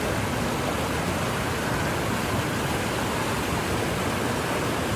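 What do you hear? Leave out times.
Mountain creek rushing over boulders and small rapids: a steady wash of water noise.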